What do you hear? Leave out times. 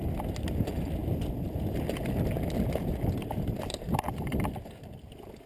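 Mountain bike riding over a bumpy dirt trail: a steady rumble of tyres and jolting, with scattered rattles and knocks over the bumps.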